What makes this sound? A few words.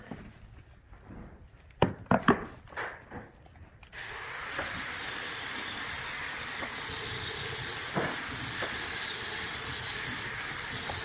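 wood knocking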